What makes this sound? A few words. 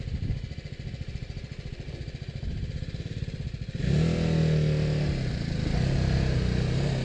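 motorcycle engine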